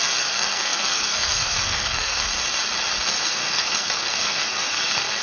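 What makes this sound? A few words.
welding arc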